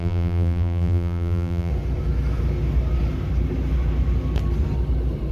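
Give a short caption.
Steady low rumble of a ferry's engine under way, with a hiss of wind and water over it.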